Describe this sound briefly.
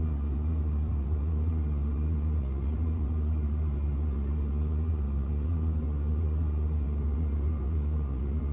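Steady cabin noise of a Bombardier CRJ-900 regional jet in flight: the drone of its rear-mounted turbofan engines and the rush of air over the fuselage, a deep, even hum with a faint higher tone that comes and goes.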